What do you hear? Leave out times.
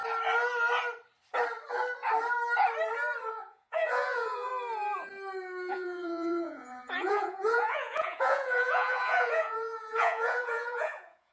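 An Alaskan malamute and a husky puppy howling together in long, drawn-out calls that glide up and down in pitch, often overlapping, with a few short breaks between them.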